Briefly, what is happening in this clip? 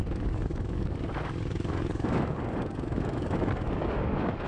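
Dirt bike engines idling, with wind buffeting the helmet-mounted microphone as a steady low rumble.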